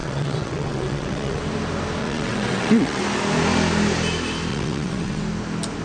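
Road traffic: a motor vehicle passes, its noise swelling and fading around the middle, over a steady low engine hum. There is a short louder sound about two and a half seconds in.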